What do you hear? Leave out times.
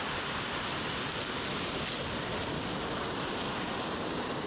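Ocean surf breaking and washing up a pebble beach, a steady loud rush, with wind on the microphone.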